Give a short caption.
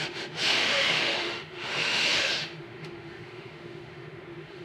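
Hand strokes rubbing along the edge of a melamine-faced particle-board panel.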